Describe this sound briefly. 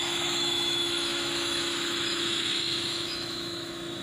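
Radio-controlled scale MD500 model helicopter in flight.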